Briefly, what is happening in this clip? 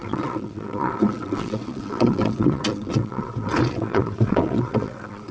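Irregular knocks, taps and scrapes on the plastic hull of a Hobie Outback fishing kayak.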